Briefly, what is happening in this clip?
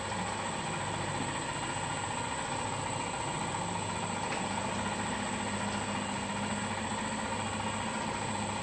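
Boutelje Honey Auger grinder running steadily, chewing through blocks of crystallised honey in its steel trough, with a constant high whine over an even low mechanical pulse.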